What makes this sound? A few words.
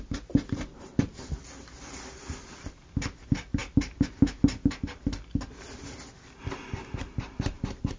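rubbing strokes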